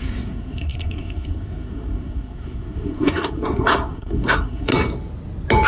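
Metal spoon stirring a thick spice marinade in a glass bowl, scraping against the glass in a run of strokes, with two sharp clinks about four and a half and five and a half seconds in. A faint trickle of oil being poured comes at the start.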